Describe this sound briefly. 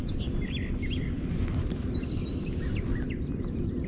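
Small birds chirping in short scattered calls over a steady low rumble.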